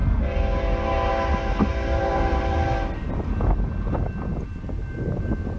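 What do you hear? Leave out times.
BNSF freight train's air horn sounding the grade-crossing pattern: two long blasts, a short one and a long one, the last the loudest. Under the horn.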